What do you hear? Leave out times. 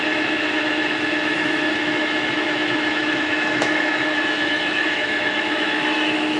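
Large engine lathe spinning a bronze hex bar in its chuck.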